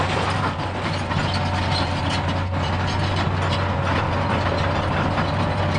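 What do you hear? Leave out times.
Hitachi long-reach excavator working in rock: its engine runs with a steady low hum, a thin whine comes and goes, and rock clatters and scrapes against the bucket.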